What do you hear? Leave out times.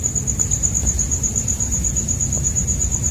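A cricket chirping steadily in a fast, even pulse at one high pitch, over a faint low rumble of background noise.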